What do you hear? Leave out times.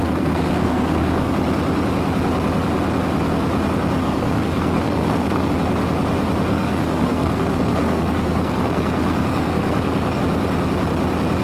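Chevy 350 small-block V8 with throttle body injection idling steadily.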